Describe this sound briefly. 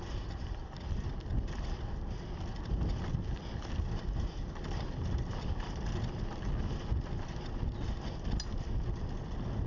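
Wind rushing over the camera microphone as a Scott Scale 960 mountain bike is ridden fast along a dirt double-track. Under it are a steady tyre rumble and frequent small rattles and clicks from the bike.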